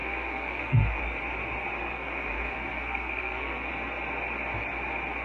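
Handheld hair dryer blowing steadily, drying a freshly brushed clear coat, with a low thump about half a second in.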